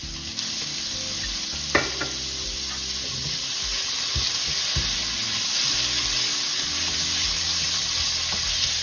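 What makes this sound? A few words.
frying vegetables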